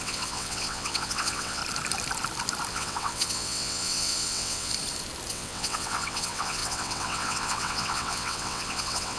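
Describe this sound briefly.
Heard underwater: scuba divers' exhaled breath bubbling from their regulators, coming in several separate bursts over a steady faint hiss.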